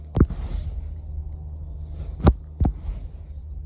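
Knocks and bumps from the camera being handled and aimed on its mount: a sharp knock about half a second in, then a louder one and a smaller one close together past the middle, over a steady low hum.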